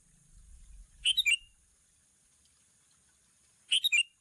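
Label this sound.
bulbul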